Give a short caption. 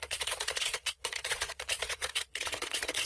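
Rapid typing on a computer keyboard.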